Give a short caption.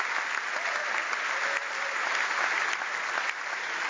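Audience applauding steadily, a dense, even clapping that holds throughout.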